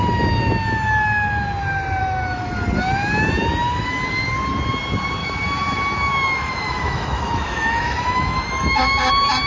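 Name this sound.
fire engine siren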